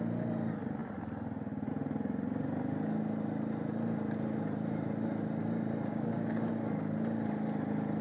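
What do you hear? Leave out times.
2009 Honda 500 ATV's single-cylinder four-stroke engine running under throttle while being ridden, its pitch rising and falling with the throttle.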